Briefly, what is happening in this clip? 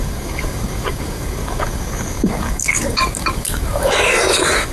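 A person eating close to the microphone: chewing with frequent sharp mouth clicks.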